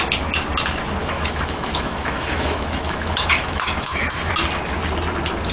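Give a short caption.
A person eating stew from a small bowl with a metal spoon: the spoon clicks against the bowl in quick runs of ticks, with slurps of broth and chewing.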